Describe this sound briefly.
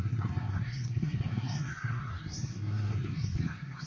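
Outdoor woodland ambience.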